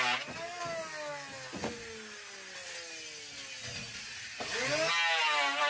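Handheld electric power tool cutting, its motor whine sagging in pitch under load. Released, it winds down slowly with a steadily falling whine for about four seconds, then spins up and cuts again near the end.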